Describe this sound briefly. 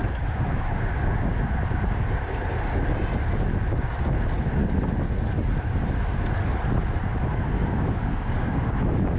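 Wind rushing over the microphone of a bicycle racer's action camera at race speed: a steady, loud rush that stays even throughout.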